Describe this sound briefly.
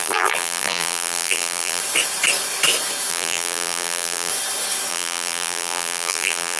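Chopped onion, garlic, ginger and carrot sizzling in hot oil in a wok while a spatula stirs and scrapes them.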